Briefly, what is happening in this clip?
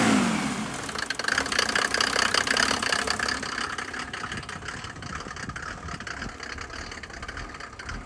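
Mercedes OM603 3.0-litre straight-six turbodiesel revved by hand at the injection pump lever: it climbs to high revs and holds there, is blipped up and down a few times.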